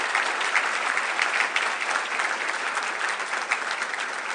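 Audience applauding: many hands clapping together in a steady patter that thins slightly near the end.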